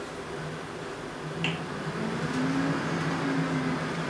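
A single sharp click about one and a half seconds in as a camera with lens and flash is handled, with a low steady hum coming in just after.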